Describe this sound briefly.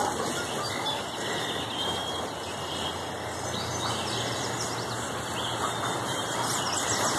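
Outdoor pasture ambience: a steady insect hum.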